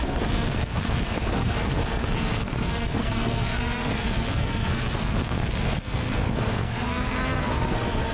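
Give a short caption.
DJI Phantom quadcopter's motors and propellers running close to the on-board GoPro microphone, a loud steady buzzing whose pitch slides up and down as the motors change speed. A thin high steady whine runs through it, with some wind rumble on the microphone.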